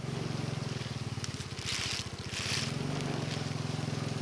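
Motorcycle engine running at low revs with a fast, even putter, rising slightly about two and a half seconds in, over a steady hiss of rain, with two short rushes of hiss a little after two seconds.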